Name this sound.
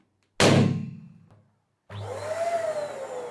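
balloon pump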